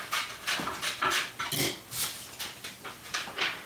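Soft, rhythmic panting, about two to three breaths a second, with one stronger breath a little before the middle.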